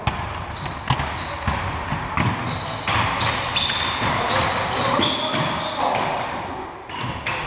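Basketball game play on an indoor court: the ball bouncing on the floor amid a dozen or so short, high sneaker squeaks on the hardwood.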